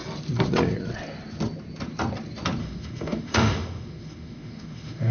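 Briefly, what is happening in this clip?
Magnetic welding clamps snapping onto a steel patch panel and the vehicle's inner fender, with the sheet steel being shifted against the body: a series of sharp metallic clicks and knocks.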